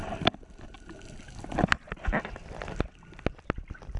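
Scuba regulator exhaust bubbles gurgling underwater in irregular bursts, with many short clicks and pops.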